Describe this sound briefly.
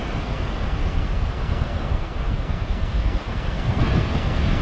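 Wind buffeting the microphone over small surf breaking and washing up a sandy beach.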